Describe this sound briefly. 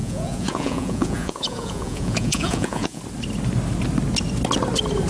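Tennis crowd murmuring between points, with scattered short sharp clicks and knocks.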